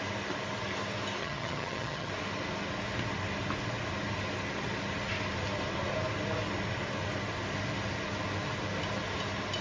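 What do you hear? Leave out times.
Vegetables sizzling in a nonstick frying pan while a plastic spatula stirs and turns them, over a steady low hum.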